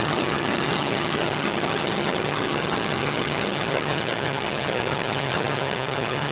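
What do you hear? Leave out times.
Small vintage tractor's engine running at a slow, low pulsing beat as it drives past, over a steady wash of background noise.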